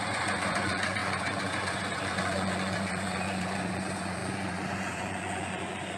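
Kubota rice combine harvester's engine running steadily with a low hum, growing slightly fainter toward the end as the machine moves off.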